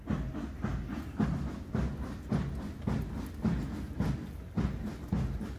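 Many pairs of combat boots striking the tarmac in unison as a column of army cadets marches in step, a regular crunching beat of about two steps a second.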